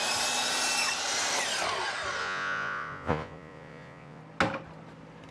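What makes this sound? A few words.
miter saw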